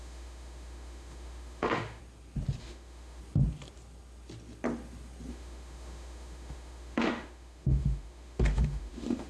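A block of clay being sliced with a potter's cutting wire, a short scraping swish twice, with a few dull thuds as the cut pieces of clay are set down on the work table.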